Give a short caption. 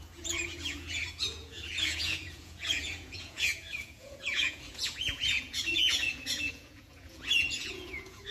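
Munia chirping.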